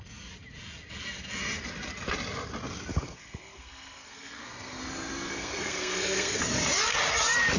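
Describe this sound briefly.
Talaria Sting R electric dirt bike riding over grass.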